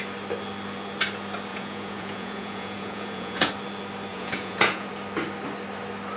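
Whole spices frying gently in oil in a steel pressure cooker, a faint steady sizzle over a low hum. A few sharp clicks and knocks come through, the loudest about four and a half seconds in.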